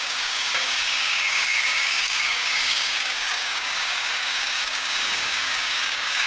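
Aircraft-assembly workshop ambience: a steady hiss over a low hum, with a few light clicks about half a second in and again near the middle.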